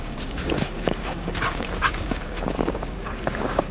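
Dogs playing in snow: paws crunching through the snow, with a few brief vocal sounds from a dog near the middle.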